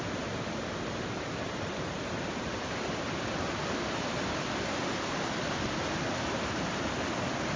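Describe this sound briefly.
Rushing whitewater of a fast mountain stream tumbling over boulders, a steady even rush of water that does not change.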